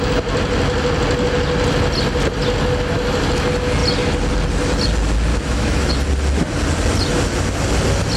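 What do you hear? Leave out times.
Steady low rumble of idling truck engines and street noise, with a constant droning tone over it.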